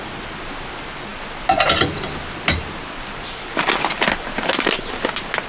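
A bag of coffee being handled and opened: short, sharp crinkles and rustles, a cluster about one and a half seconds in, then a quicker run of them from about three and a half seconds in.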